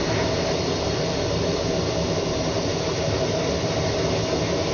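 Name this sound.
hair blower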